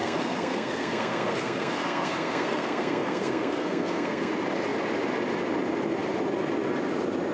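Granite curling stone running down the pebbled ice after release: a loud, steady rumble that starts suddenly and holds even.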